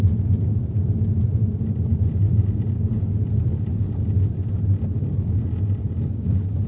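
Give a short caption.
Car driving along a road, heard from inside the cabin: a steady low rumble of engine and tyre noise.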